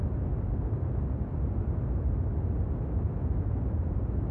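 Jet aircraft in flight: a steady, even engine rumble, heaviest in the low end, with no change in pitch or level.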